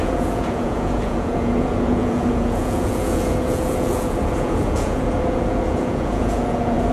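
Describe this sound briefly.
Inside a Singapore MRT train car running between stations: a steady rumble of wheels and running gear with a hum of several steady tones that shift slightly in pitch, and a few faint clicks.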